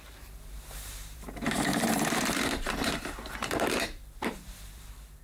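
Rotary telephone dial being dialled: the dial whirs back with rapid clicking in a few runs, as for an emergency call, followed by a single click.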